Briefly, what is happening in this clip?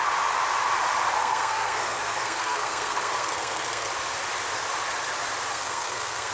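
Road traffic noise.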